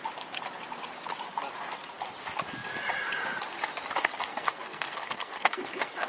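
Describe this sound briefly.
A horse's hooves clip-clopping on paved ground as it is led in hand, walking and jogging away and back.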